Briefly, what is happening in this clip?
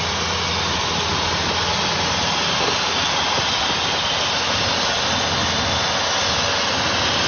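Truck-mounted water well drilling rig running steadily, its engine and drilling machinery giving a constant loud drone.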